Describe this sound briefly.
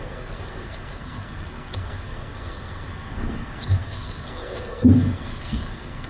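Handling noise from a removed turbocharger.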